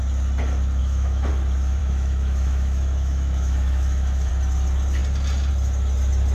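1970 Chevrolet step van's engine idling with a steady deep exhaust drone, slightly louder near the end.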